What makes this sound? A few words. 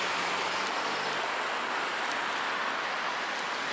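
crossing bell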